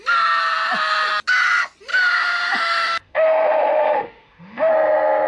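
A man screaming at the top of his voice: a run of long, held yells, about five in a row with short breaks for breath between them.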